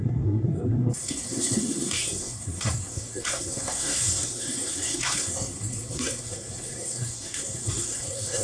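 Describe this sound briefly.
Cauliflower and carrots sizzling and bubbling in a hot pan with a little water, a steady hiss broken by scattered knocks and scrapes of a wooden spatula stirring against the pan.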